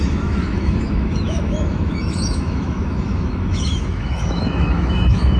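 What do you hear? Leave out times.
Birds chirping over a low rumble.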